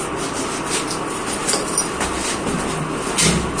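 A lifter getting set at a heavily loaded barbell: faint shuffling and a few small clicks, then one short knock about three and a half seconds in as he takes hold of the bar.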